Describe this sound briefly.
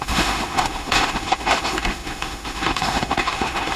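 Hard plastic toy pieces being handled, clicking and knocking against each other and the table, with cardboard packaging rustling and scraping. Stretches of rustling alternate with a handful of sharper clicks.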